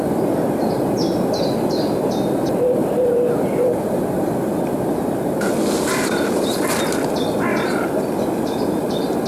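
Crows cawing, a few harsh calls about two thirds of the way through, over a steady outdoor background noise. Runs of short high ticks come before and between the caws.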